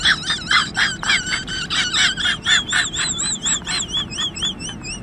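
Rapid, high, bird-like chirping, about four or five chirps a second. About halfway through it turns into a wavering, warbling whistle.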